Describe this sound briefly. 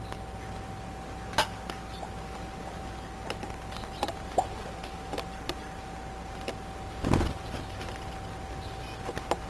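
Scattered sharp ticks and taps from dark-eyed juncos pecking and hopping on a seed-covered feeder tray.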